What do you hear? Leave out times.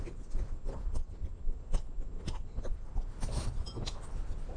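Close-miked chewing of a soft, crumbly pastry.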